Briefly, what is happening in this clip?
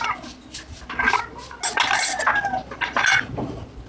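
Metal parts of a Hyundai Starex automatic transmission clinking and clattering as they are handled and fitted into the case: an irregular run of sharp metallic clinks, some ringing briefly.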